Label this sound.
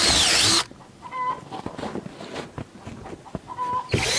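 drill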